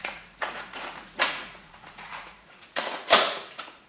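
Paintball marker magazine change: a handful of sharp knocks and clatters as the empty magazine is dropped onto a floor mat and a fresh magazine is pulled from a belt pouch and seated in the marker. The two loudest knocks come about one and a half seconds in and near three and a half seconds.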